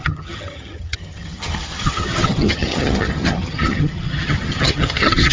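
A person climbing down a steel cable ladder into a narrow dirt sinkhole: scraping and rustling against dry grass and earth, with several sharp knocks scattered through.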